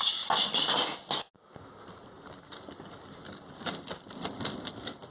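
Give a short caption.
Toy trains rolling and crashing on plastic and wooden toy track, in several short cuts: rattling wheels and many quick clicks and clacks.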